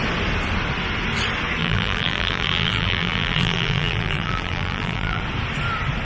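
Steady outdoor background noise: wind buffeting the microphone over the hum of distant street traffic, with a few faint bird calls in the middle and later part.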